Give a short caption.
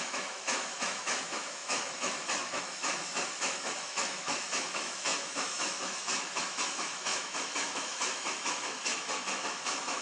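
Darjeeling Himalayan Railway B-class steam locomotive working hard on the climb.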